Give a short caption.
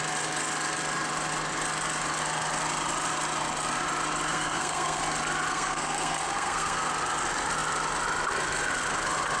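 A steady, engine-like mechanical drone: a constant low hum with several held tones above it, broken by a few faint sharp clicks.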